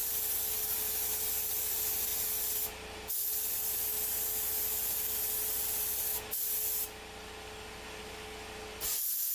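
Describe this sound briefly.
Top-cup LVLP spray gun hissing as compressed air atomises gold paint onto a motorcycle frame. The hiss runs in long passes.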